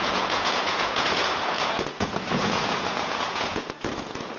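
Fireworks going off in a dense, rapid crackle of small pops, with a few sharper cracks about two seconds in, dying away toward the end.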